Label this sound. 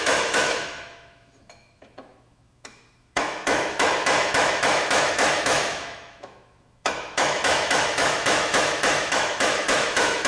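hammer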